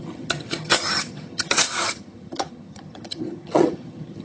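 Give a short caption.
Clicks, knocks and rattles of ignition coil packs and their plastic electrical connectors being unclipped and pulled from the valve cover of a 2006 Toyota Corolla 1.8 with the engine off.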